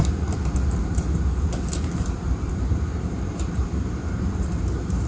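A few faint, scattered clicks from the Dell Inspiron 13 5378 laptop's keyboard over a low steady hum.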